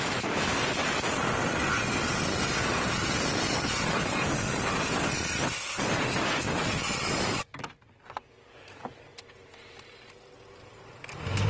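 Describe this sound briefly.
Compressed-air blow gun blowing a steady, loud hiss of air to clear debris out of a car's cabin air filter housing.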